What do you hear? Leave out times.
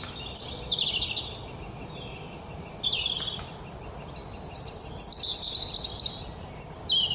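Great spotted woodpecker nestlings calling from inside the nest hole, begging for food.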